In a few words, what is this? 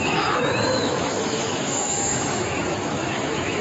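insects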